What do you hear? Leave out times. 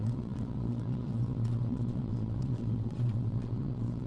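Steady cabin noise inside an Airbus A330-200 airliner on descent: a low, even drone of engines and airflow.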